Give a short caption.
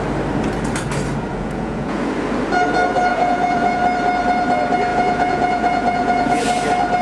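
Barcelona Metro train door-closing warning signals.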